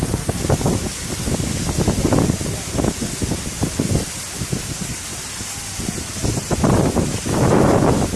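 Wind buffeting the microphone in uneven gusts, strongest near the end, with the splash and lap of pool water from a child swimming close by.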